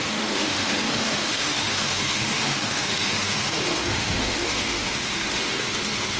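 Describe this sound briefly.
N gauge model train running on the track: a steady hissing whir of the small motor and wheels on the rails, swelling and fading a little as it passes.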